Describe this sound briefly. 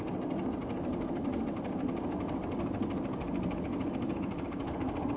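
A 7.5-inch gauge miniature riding train running along its track, with a steady, unbroken rattling rumble from the wheels and cars.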